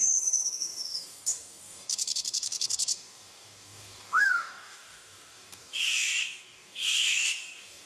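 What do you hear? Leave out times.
Songs and calls of several different birds in turn: clear slurred whistles, fast trills and buzzy phrases, and runs of sharp falling notes, with short pauses between phrases.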